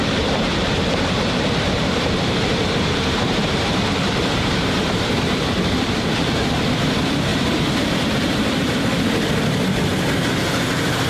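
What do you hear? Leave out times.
Shay geared steam locomotive working up a mountain grade: a loud, steady mix of engine running, exhaust and running gear on the track.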